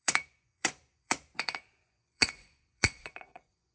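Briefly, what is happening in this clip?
Hand hammer striking hot leaf-spring steel on an anvil while a knife blade is forged.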